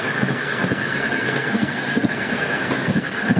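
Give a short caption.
Miniature railway locomotive running along a raised track, with a steady high whine and wheels clicking irregularly over the rail joints.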